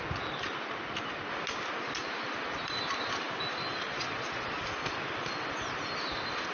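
Small hand shovel digging into stony soil: a handful of sharp chops and scrapes as the blade strikes the ground, most in the first half, over a steady hiss with faint birdsong.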